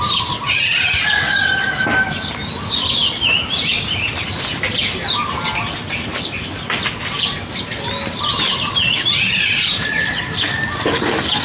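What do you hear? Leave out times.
Several birds chirping and calling over and over, short rising and falling chirps, over a steady background hiss.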